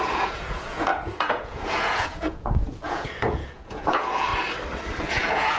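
Stanley No. 7 jointer plane taking three strokes along the edge of a cedar board, each a hiss of the iron shaving wood with light knocks between strokes. The edge is hollow, so the long sole rides the two high ends and the blade cuts only there, bringing the ends down toward the middle.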